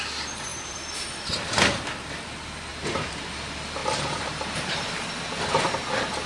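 Garbage truck driving away: a steady low engine hum that drops away about four and a half seconds in, with several loud knocks and rattles over it, the loudest about one and a half seconds in.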